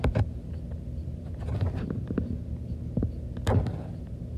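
Handling noise: two light knocks just after the start, soft rustling about two seconds in, then one sharper, louder knock just before four seconds in.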